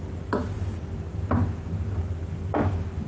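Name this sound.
dessert mould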